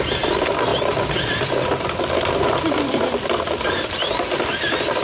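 Radio-controlled scale crawler trucks, a Traxxas TRX-4 High Trail pickup and a Redcat Gen8, driving through a muddy puddle: water splashing and churning with a busy patter of small clicks as the tyres throw spray, to wash the mud off the trucks.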